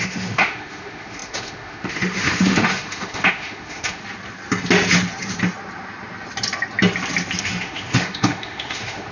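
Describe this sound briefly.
Irregular wet splashes and clinks as pieces of cooked chicken are dropped into a metal pot of tomato stew, with a faint steady hum underneath.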